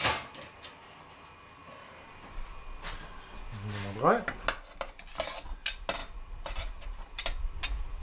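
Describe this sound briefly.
Metal tongs clicking and clinking against a stainless steel tray and its wire rack as a rack of smoked ribs is lifted and set down.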